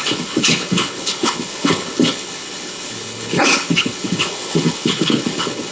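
Maltese dog scampering and bouncing on carpet: a quick run of faint soft thumps and scuffs, with light panting. One sharper, louder sound comes about three seconds in.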